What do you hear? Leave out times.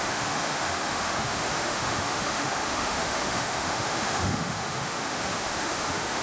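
Cascade fountain's water jets rushing and splashing down into the basin: a steady, dense rush of falling water.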